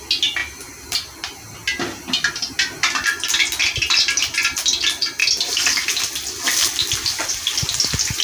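Hot cooking oil in a karahi crackling and popping, building into a dense sizzle as sliced onions fry in it and are stirred.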